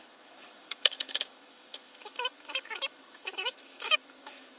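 Small plastic parts of an Airfix 1:72 Lightning kit being handled and fitted to the plastic airframe: light, irregular clicks, taps and short scratchy rubs.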